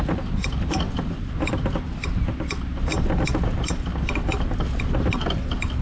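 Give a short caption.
Golf cart driving across a fairway: a steady low rumble with many irregular clicks and rattles.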